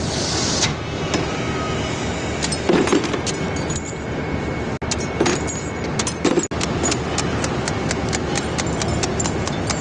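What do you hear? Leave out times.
Metal being ground against a spinning, motor-driven abrasive wheel, with wire brush wheels pressed on in repeated loud bursts of grinding.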